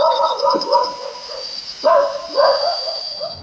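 Rope swing creaking in slow, wavering strokes, loudest twice near the end, over a steady high chirring of night insects.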